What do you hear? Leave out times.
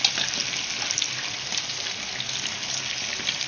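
Marinated chicken pieces deep-frying in hot oil: a steady sizzle with scattered crackling pops.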